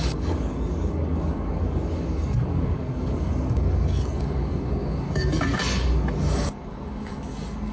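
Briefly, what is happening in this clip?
Stainless steel cookware being handled: a handful of separate knocks and clinks as lids and pots are moved and set down.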